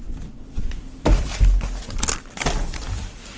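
A vinyl LP record being handled and set down: irregular rustling and light knocks, busiest from about a second in until shortly before the end.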